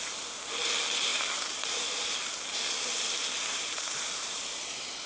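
Beef smash-burger patties sizzling in oil on a hot griddle plate as they are pressed flat, with one sharp click about two seconds in.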